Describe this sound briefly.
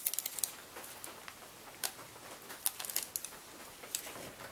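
Aluminium foil tape crinkling and crackling as it is pressed and folded over the back end of a steel burner tube to form an air choke.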